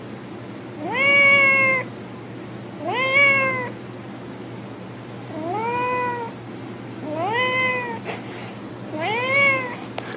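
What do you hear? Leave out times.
Domestic cat meowing over and over.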